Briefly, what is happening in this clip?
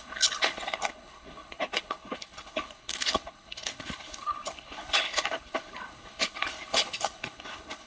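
Hands handling and seasoning whole raw red snapper in a plastic tray: scattered, irregular taps and knocks as the fish are lifted, turned and set back against the tray, with soft rubbing between them.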